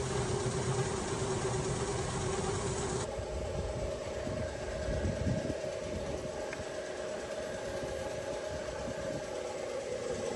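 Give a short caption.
Steady drone of grain-loading machinery.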